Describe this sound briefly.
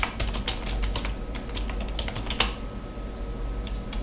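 Computer keyboard typing.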